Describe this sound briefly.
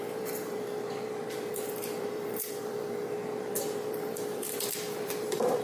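A few short, sharp clicks and snaps of hands handling paper craft pieces and adhesive dots.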